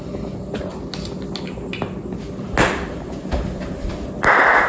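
A plastic Easter egg rocket pops near the end: the carbon dioxide from an Alka-Seltzer tablet fizzing in water blows the top off with one sharp pop, followed by a short hiss. About a second and a half earlier there is a lighter single click.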